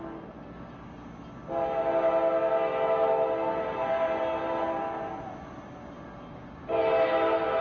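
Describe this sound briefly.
K5LA air horn on CSX C40-8W locomotive #7790 sounding a series of chord blasts.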